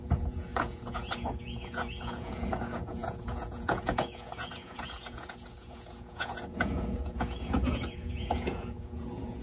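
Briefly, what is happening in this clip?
Scattered light clicks, clinks and knocks of the plastic and metal parts of a RedMax GZ360 chainsaw and of hand tools being handled on a workbench during its teardown, with a few louder clusters of knocks.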